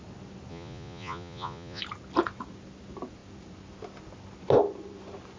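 Bicycle tyre being worked by hand on its rim: a series of short rubbery scuffs and squeaks, then one sharp knock a little under four and a half seconds in.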